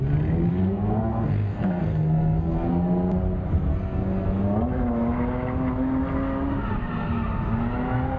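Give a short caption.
Car engine revving hard under full throttle.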